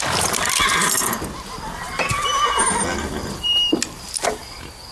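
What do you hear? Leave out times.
Horse sounds, a few loud breathy blasts and whinnies, with a steady high insect trill, scattered short chirps and light footfalls in the quieter stretch between them.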